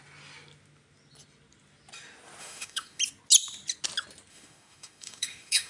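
Baby macaque giving short, high-pitched squeaks in quick clusters, the loudest a little over two and a half seconds in, with more near the end.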